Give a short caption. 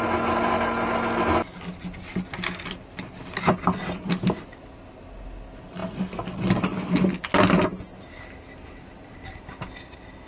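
Table saw running as a clamped wooden jig is pushed over its blade, raised about 1 mm, to skim the surface of a bowed board.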